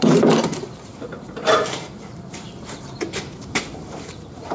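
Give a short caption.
Scattered knocks and clanks of a hammer and hand tools against a steel mower deck.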